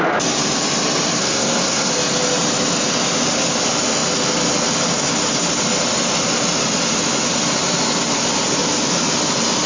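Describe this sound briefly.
Metal lathe running while a large twist drill bores into a spinning steel workpiece: a steady gear hum with the hiss of the cut.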